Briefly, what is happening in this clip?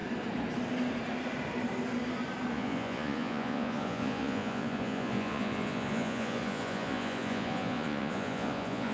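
Steady, even din of a busy indoor ice rink, with a low hum running under it throughout.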